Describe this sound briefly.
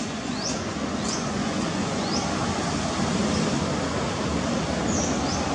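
Outdoor ambience: a steady low rumble.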